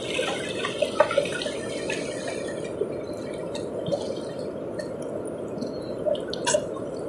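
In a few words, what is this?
shell tapping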